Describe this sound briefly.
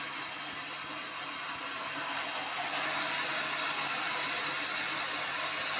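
Vertical band sawmill running and cutting through a mahogany log. A steady motor hum sits under the hiss of the blade, which grows louder and quieter in stretches as the log is fed through.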